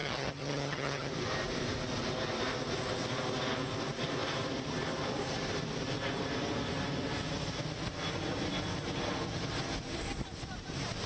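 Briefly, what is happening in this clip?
Steady engine noise on an airport apron: the running whine and rumble of aircraft engines mixed with a vehicle engine idling.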